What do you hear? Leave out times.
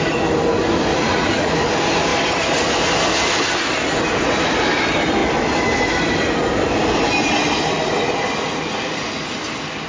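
Freight train of double-stack intermodal well cars rolling past at close range: a steady loud rumble of steel wheels on rail, with thin high squealing tones from the wheels.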